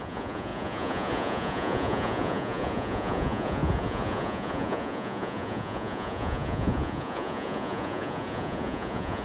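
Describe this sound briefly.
Steady heavy rain with thunder rumbling.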